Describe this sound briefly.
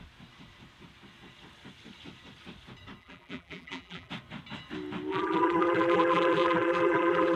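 Chime steam whistle of a steam locomotive blowing two long blasts, a short one and a final long one, the grade-crossing signal. Under the whistle, the rhythmic exhaust chuffs of two steam locomotives working a passenger train quicken as the train approaches.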